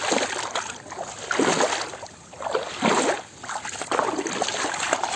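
Shallow muddy water sloshing and splashing, about five splashes roughly a second apart.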